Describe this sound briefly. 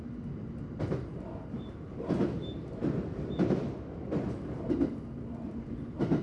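JR West 227 series 500 electric train running along the line, heard from inside the car.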